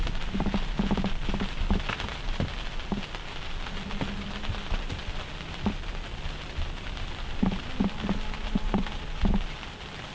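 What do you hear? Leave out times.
Rain pattering steadily on a hunting blind, a continuous hiss with scattered low knocks and thuds in several clusters.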